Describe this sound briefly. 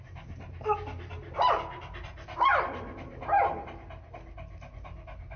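Puppies whimpering: a series of short cries that fall in pitch.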